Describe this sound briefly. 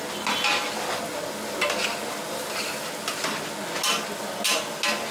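Long metal spatula stirring and scraping against a large aluminium cooking pot, with sharp scrapes and knocks several times at irregular intervals, over a steady sizzle of rice, small onions and dried red chillies frying.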